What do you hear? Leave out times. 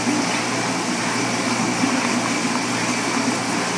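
Steady running-water noise with a low hum underneath from an aquarium's filter pump, unchanging throughout.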